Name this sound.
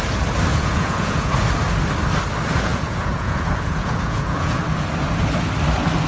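icebreaker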